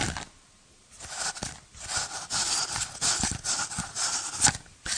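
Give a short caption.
Small nested disposable cups squeezed, twisted and tapped close to a microphone, giving irregular crinkly crunches and clicks.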